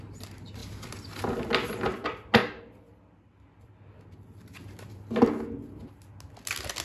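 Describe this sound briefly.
A deck of tarot cards being shuffled by hand.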